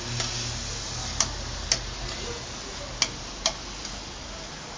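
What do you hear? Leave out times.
Beef cubes sizzling on a hot flat-top griddle, with metal spatula strikes and scrapes clicking on the steel plate.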